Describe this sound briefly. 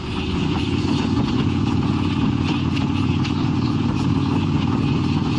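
Kawasaki Vulcan 1600's V-twin engine running steadily under way. Its pitch steps up or down a few times as the throttle or gear changes, over a steady rush of higher noise.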